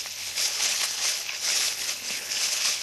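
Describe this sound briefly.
Dry grass and dead leaves rustling and crackling as a hand pushes through a grass clump and feels along the ground.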